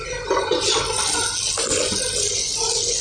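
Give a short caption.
Chicken simmering faintly in its own juices in a covered aluminium kadai on a gas burner, a low watery hiss.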